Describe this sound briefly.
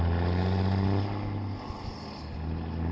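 Peterbilt 379 semi truck's diesel engine pulling a heavy load away and accelerating through the gears.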